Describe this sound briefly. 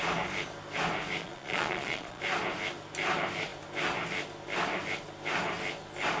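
Hotpoint washer-dryer running.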